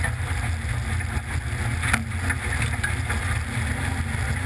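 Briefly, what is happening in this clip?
Ford F-150 pickup's engine running steadily as the truck drives through a shallow, iced-over stream, with water sloshing and broken ice scraping and cracking against it. Sharp knocks come now and then.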